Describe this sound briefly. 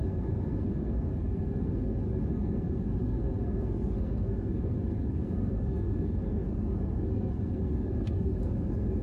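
Airbus A320neo jet engines spooling up to takeoff thrust, heard from the cabin over the wing.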